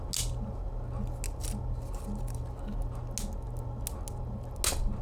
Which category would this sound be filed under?
Sound effects > Objects / House appliances